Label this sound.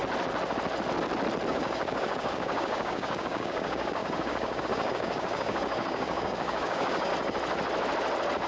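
helicopter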